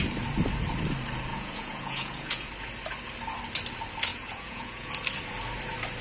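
Scattered small, sharp clicks and crackles of dry garlic and shallot skins being peeled by hand and with a small knife, spaced roughly a second apart.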